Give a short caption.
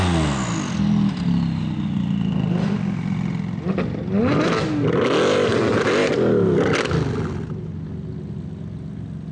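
Tuned Porsche 997 Turbo's twin-turbo flat-six free-revved at a standstill.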